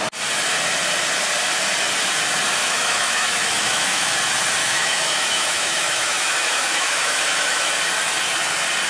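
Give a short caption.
Two sharp clicks.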